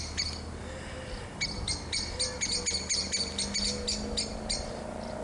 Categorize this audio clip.
Sound effects > Animals